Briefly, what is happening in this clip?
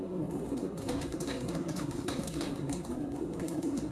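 Laptop keyboard typing.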